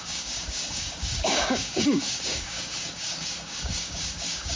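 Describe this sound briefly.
Rubbing and dull low knocks of handling as a monkey picks at banana-leaf-wrapped cake on a plate held over a wooden table.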